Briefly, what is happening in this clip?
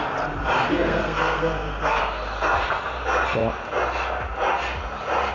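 Sound decoders of two HM7000-fitted model steam locomotives, an LNER A2 and a Battle of Britain class, running together in a consist.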